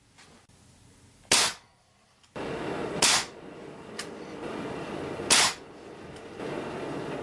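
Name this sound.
air rifle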